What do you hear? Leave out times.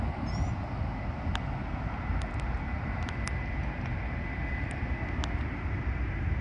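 Steady low outdoor rumble.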